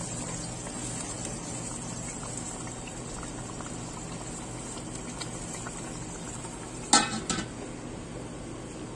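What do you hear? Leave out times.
Sardines in tomato sauce boiling in a stainless steel pan, a steady bubbling.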